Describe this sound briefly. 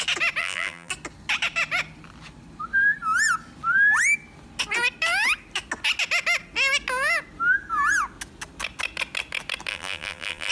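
Indian ringneck parakeet calling: quick runs of short chattering notes mixed with rising and falling whistles.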